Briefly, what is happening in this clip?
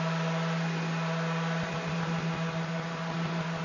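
Random orbital sander, its pad wrapped in a microfibre cloth, buffing furniture wax on a cast iron table saw top.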